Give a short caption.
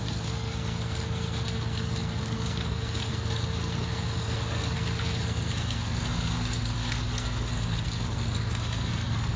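A fishing boat's machinery runs with a steady low hum and a held whine, over a dense crackle of many fish flapping and slapping on the deck as the net spills its catch.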